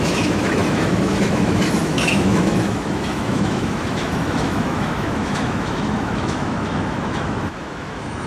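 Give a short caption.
Vienna U-Bahn metro trains running past on the open track, steel wheels on rails.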